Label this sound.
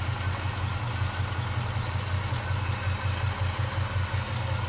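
truck engine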